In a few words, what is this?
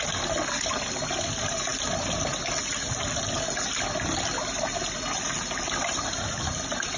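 water tap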